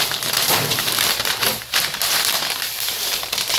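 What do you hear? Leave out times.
Parchment paper crinkling and rustling as it is wrapped and pressed around a sponge cake to roll it up.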